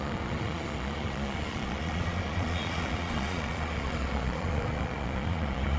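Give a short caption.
Duewag articulated tram moving slowly through a tight turning loop.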